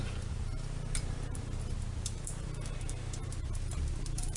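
Multi-wire wooden soap cutter pushed down through a loaf of cold process soap, the wires slicing through with faint, irregular ticks and clicks.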